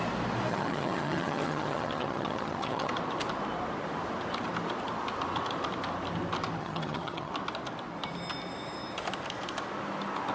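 Typing on a computer keyboard: quick, irregular runs of keystrokes with short pauses, over a steady background noise.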